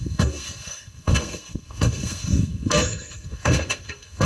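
Hammer blows on the steel rim and tyre bead of a T-40 tractor's rear wheel, about six sharp strikes less than a second apart, knocking the tyre into place on the rim.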